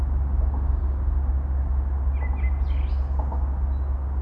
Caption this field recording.
Listening to the blackbird and to the mysterious throbbing bass in this spot, then walking under the bridge in cool shadow where footsteps reverberate. Trains pass by